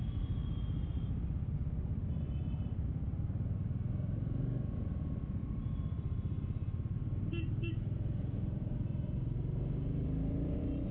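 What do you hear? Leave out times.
Road traffic: a steady rumble of vehicle engines and road noise, with several short horn toots scattered through.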